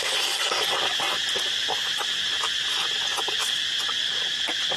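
Close-up eating sounds as a shrimp held in the fingers is sucked and chewed: a louder wet sucking stretch about half a second in, then scattered sharp smacking clicks. Underneath runs a steady high drone of forest insects.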